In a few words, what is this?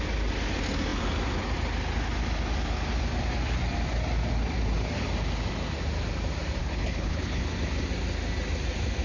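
traffic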